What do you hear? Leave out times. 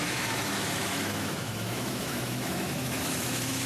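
Monster truck engine running hard under load, its pitch rising and falling a little as the truck drives over crushed cars.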